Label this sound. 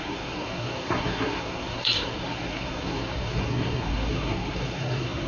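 room tone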